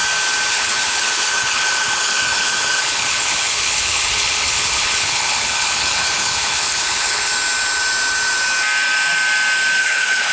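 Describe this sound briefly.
CNC Shark HD4 router spindle running at a steady high whine as its small end mill cuts a pocket into walnut.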